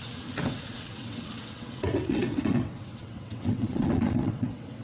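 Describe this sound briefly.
Hot dog and ham slices sizzling in oil in a non-stick frying pan, with a spatula scraping and tapping against the pan.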